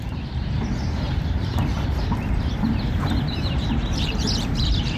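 Small songbirds chirping in quick repeated notes, getting busier in the last couple of seconds, over a steady low background rumble.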